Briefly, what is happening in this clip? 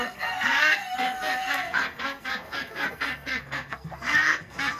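A small flock of domestic ducks quacking, many short calls following one another and overlapping.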